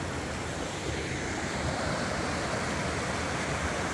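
Burbage Brook, a rocky stream, rushing and splashing over boulders and small cascades: a steady rush of water that grows a little louder about one and a half seconds in.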